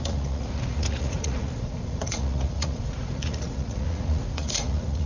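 Sparse, faint clicks of small blank metal ID tags being set one at a time into the slots of a sublimation jig, the loudest click coming near the end, over a low steady hum.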